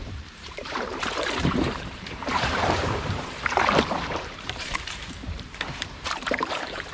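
Kayak paddle strokes swishing through shallow water about once a second, with reeds brushing past the boat.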